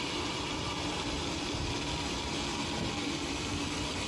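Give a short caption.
Vertical band sawmill blade cutting lengthwise through a teak log, a steady whirring hiss of saw and motor.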